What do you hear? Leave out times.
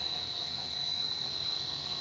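Snack food extruder running steadily, with a loud constant high-pitched whine over an even machine noise and fainter lower steady tones.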